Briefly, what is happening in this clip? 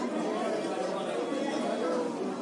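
Chatter of several people talking at once in a room, with overlapping voices and no single clear speaker.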